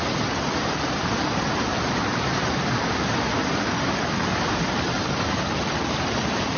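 Loud, steady rush of a waterfall's strong current pouring over the rocks close to the microphone.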